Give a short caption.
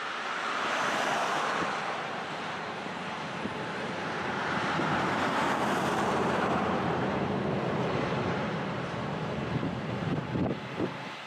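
Heavy harvest machinery running steadily.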